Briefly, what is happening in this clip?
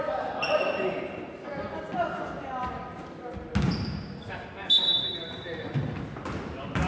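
Basketball game sounds in a gymnasium: a ball bouncing on the hardwood court, with players and spectators calling out and talking indistinctly.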